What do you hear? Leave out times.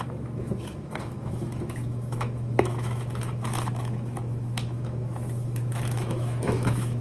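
Laminated picture cards being gathered and slid into a clear plastic bag: scattered light clicks, taps and plastic crinkling, over a steady low hum.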